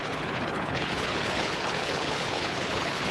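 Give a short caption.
Steady rushing wind noise on the microphone mixed with road noise, with no distinct hoofbeats standing out.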